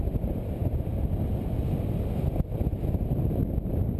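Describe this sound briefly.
Wind rushing over the camera microphone as a paraglider glides down in flight: a loud, steady low rumble.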